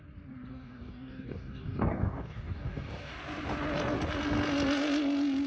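A Ford Raptor's big-turbo twin-turbo EcoBoost V6 under hard throttle off-road. The engine note climbs a little and holds loud for several seconds, over road and wind noise, with a sudden loud burst of noise about one and a half seconds in.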